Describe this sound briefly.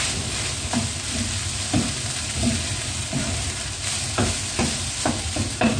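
Rice frying in a wok, sizzling steadily, with scattered knocks as a wooden spatula stirs and strikes the pan.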